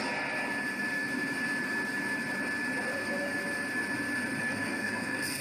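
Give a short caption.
Steady machine hum and hiss with a constant high whine from a high-frequency PVC welding machine, its press head clamped down on a PVC sheet.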